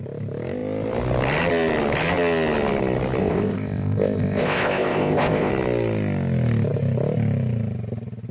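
Yamaha R15 V3's single-cylinder engine revved again and again through an SC Project underslung racing exhaust, its pitch rising and falling several times in quick blips. Near the end it drops back to a lower, pulsing idle.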